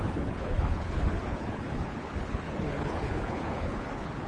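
Wind gusting on the microphone over the steady wash of a choppy sea.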